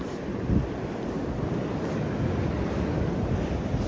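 Blizzard wind blowing steadily, with gusts buffeting the microphone in a low rumble.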